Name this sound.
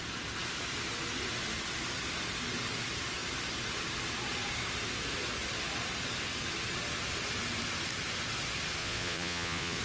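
hiss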